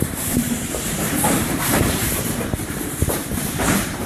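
Irregular thuds, slaps and scuffs of two people sparring barefoot on foam mats: feet stepping and strikes landing, with the rustle of karate gi fabric.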